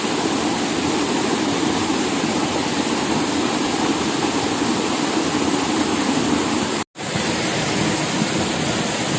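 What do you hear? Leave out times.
Steady rushing of running water, like a stream or small waterfall.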